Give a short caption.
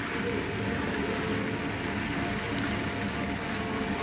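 Langoustines, prawns and mussels sizzling in an oiled frying pan, with a few light taps of a wooden spatula, over a steady hum with a constant tone.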